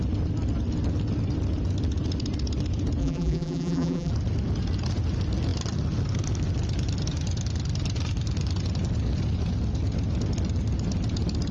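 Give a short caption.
Motorcycle engines running steadily at low speed in a slow procession, loud and close, the nearest bike's engine dominating.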